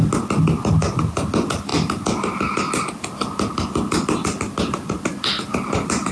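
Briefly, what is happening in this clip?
Fingertips tapping quickly and lightly on a puffed-out cheek.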